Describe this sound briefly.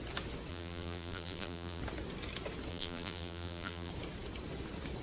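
Fireplace crackling: scattered sharp pops and snaps over a steady low rumble.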